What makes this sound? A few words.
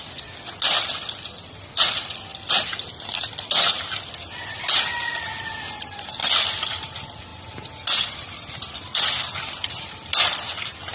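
blade cutting grass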